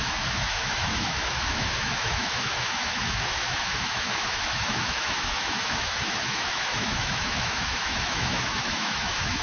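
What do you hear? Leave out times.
Thunderstorm: steady rain hiss.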